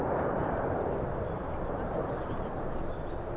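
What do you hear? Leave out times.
Jet engine noise of a Boeing 777 airliner passing close by on landing approach.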